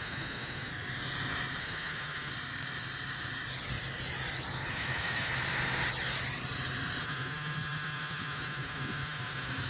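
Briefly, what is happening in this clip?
Brazing torch flame (TurboTorch air-acetylene kit) hissing steadily on a copper pipe joint.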